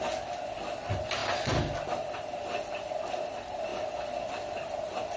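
AEG Öko-Lavamat front-loading washing machine running: a steady hum with faint, regular ticking. A softer thump comes about a second in, followed shortly by one sharp loud knock.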